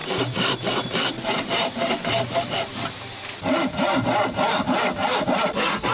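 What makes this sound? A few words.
hand saw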